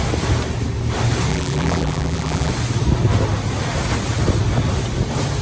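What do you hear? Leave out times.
Boat under way at speed over choppy sea: water rushing and splashing along the hull and wake over a steady low engine drone, with wind buffeting the microphone.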